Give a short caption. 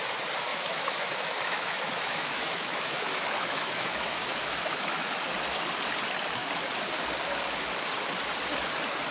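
Shallow rocky river running over stones: a steady rushing hiss of flowing water.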